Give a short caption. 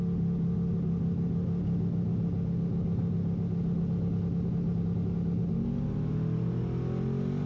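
Turbocharged 4.8-litre LS V8 in a drag-racing S10 pickup accelerating hard down the strip: the revs climb in steps through two gear changes, loud with exhaust and rushing noise.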